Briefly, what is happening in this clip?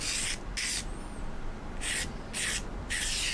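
A stick of soft charcoal drawn across drawing paper. About a dozen short strokes come in quick succession.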